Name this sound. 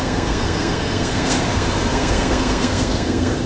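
metro train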